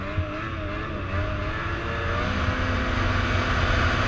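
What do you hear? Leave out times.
Snowmobile engine revving up and down as the sled rides through snow.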